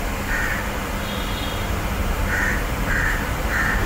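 A crow cawing faintly in the background: one caw about half a second in, then a run of three caws near the end, over a low steady hum.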